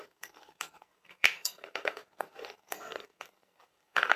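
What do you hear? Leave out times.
Close-miked crunching of a hard stick of khadiya (white chalk clay) being bitten and chewed: a run of sharp, irregular crunches.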